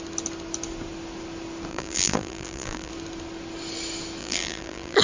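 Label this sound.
click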